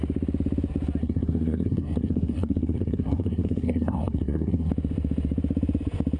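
Sport ATV engines idling with a steady, rapid putter, the closest being the camera rider's own Suzuki quad; a few sharp clicks break through now and then.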